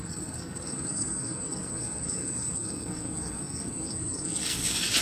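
Crickets chirping: a steady high trill with a second, pulsed chirp repeating about three times a second, over a low steady background rumble. A brief rustle comes near the end.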